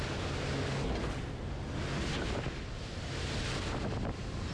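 Boat running across open water: wind buffeting the microphone and water rushing against the hull, with a faint steady motor hum underneath.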